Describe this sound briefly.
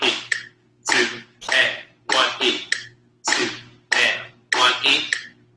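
Snare drum struck with sticks, playing a sixteenth-note reading exercise: short groups of sharp strokes broken by rests, in a steady pulse.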